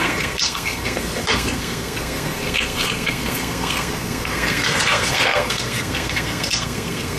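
Close-up chewing of fast food: scattered wet mouth clicks and smacks, with a short run of them about four and a half seconds in, over a low steady background.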